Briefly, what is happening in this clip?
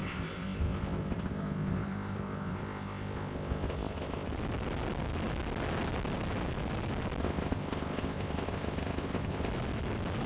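Radio-controlled model aircraft's motor and propeller running steadily in flight, heard from on board under heavy wind rush, with a drone that shifts slightly in pitch now and then.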